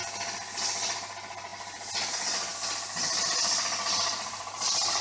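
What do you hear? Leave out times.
A milking machine's vacuum pump and belt-driven HTP plunger cleaning pump running together off one shared motor: a steady mechanical run with a low hum.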